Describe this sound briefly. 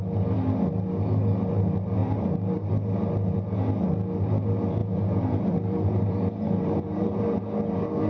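Live rock duo playing a loud, droning instrumental passage with drums.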